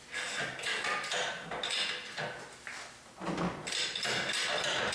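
Metal clatter of hand work on a snowmobile engine: a run of sharp knocks and clicks, scattered at first and quickening to several a second near the end, as the engine is worked loose from the chassis.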